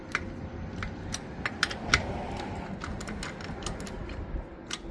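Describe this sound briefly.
Long ratchet handle with a 19 mm socket clicking sharply and irregularly as it is worked back and forth to loosen a car wheel's lug nuts.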